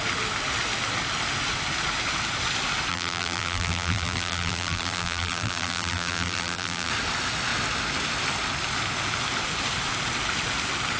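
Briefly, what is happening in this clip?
Fountain water splashing steadily as the jets fall onto a pedestal bowl and into the pool below, an even rain-like hiss.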